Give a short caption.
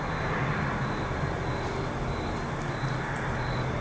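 Steady low rumble and hum of night-time outdoor ambience, like distant traffic, with no clear knocks or voices.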